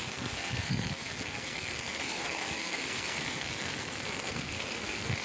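Steady hiss of heavy rain falling on an umbrella overhead, with a few soft low thumps, one about a second in and one near the end.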